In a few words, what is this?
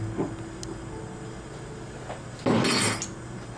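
wok spatula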